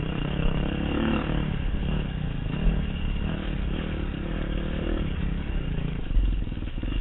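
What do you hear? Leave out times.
Dirt bike engine running while being ridden along a rough trail, revving up and down with the throttle, with a few sharp knocks from the bumps.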